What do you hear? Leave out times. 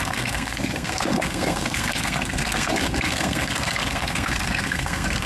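Mute swan cygnets dabbling and feeding with their bills at the water's surface close by.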